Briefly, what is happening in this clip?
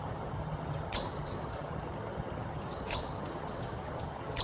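Eastern chipmunk giving its alarm chip call.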